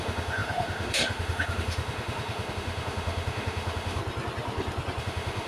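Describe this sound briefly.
Sharp metal clicks and clinks from hand tools and parts during scooter repair.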